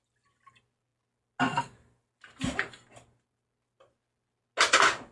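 Water being poured into a metal saucepan in three short splashes, with the pot and measuring cup clattering.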